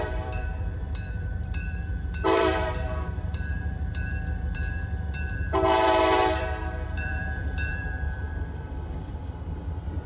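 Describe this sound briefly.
Wheeling & Lake Erie diesel locomotive sounding its horn for a grade crossing: four blasts, the first and last longer than the two short ones between them.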